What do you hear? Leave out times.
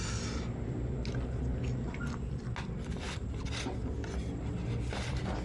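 Mouth sounds of soft sweet bread being chewed close to the microphone, with the bread torn apart by hand and a few sharp clicks scattered through, over a steady low hum.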